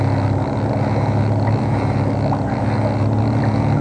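Boat engine running steadily at trolling speed, an even drone.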